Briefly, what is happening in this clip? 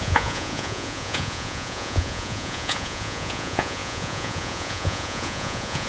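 A long-handled hoe chopping into dry, rocky soil.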